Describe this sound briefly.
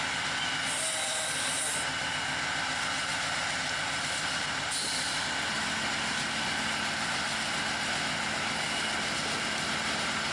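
CSX diesel locomotives rolling slowly past at close range, their engines running steadily.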